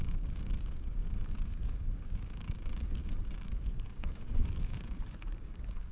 Sasino, beach entrance - wilted leaf
sitting on a beach with my ear very close to a small, wilted leaf jiggling in the wind. (sony d50 + luhd pm-01bins)
Poland, 27 May 2016, ~15:00